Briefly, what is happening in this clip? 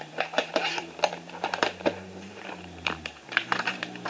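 Handling noise from a VHS cassette and its case: a string of small plastic clicks, taps and rustles, over a faint low steady hum.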